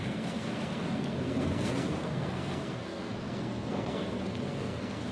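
Several large outboard motors on a center-console boat running under power through rough water, a low wavering engine drone under the wash of waves and spray, with wind on the microphone.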